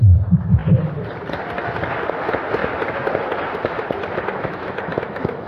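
Audience applauding. It starts about half a second in after a few spoken words and tails off near the end.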